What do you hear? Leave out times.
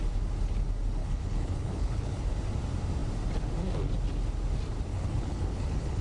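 Steady low rumble of a car's engine and tyres on a snow-covered road, heard inside the cabin.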